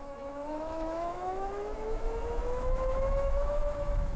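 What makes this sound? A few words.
electric scooter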